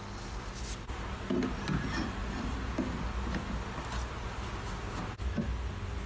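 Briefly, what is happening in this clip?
Hands handling a finned aluminium heatsink and a panel on a workbench: rubbing and scraping.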